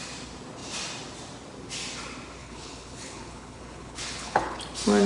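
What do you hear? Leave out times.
Tequila poured from a glass bottle into a copper jigger: faint trickling in short spurts.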